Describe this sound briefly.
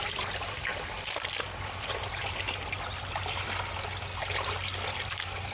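Water trickling and dripping as cut chunks of wallago catfish are washed by hand in aluminium basins, with a few brief sharper splashes.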